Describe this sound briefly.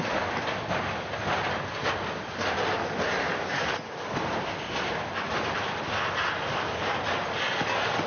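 Intermodal freight cars rolling past: a steady rumble of steel wheels on rail, with rapid clicking as the wheels pass over the rail joints.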